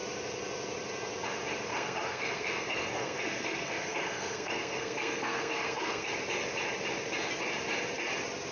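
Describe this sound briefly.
Metal being hammered in a bus body shop.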